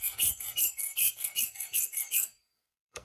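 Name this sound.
metal file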